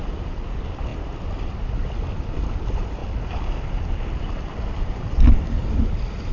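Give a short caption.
Steady low rumble of wind and water around a small fishing boat at sea.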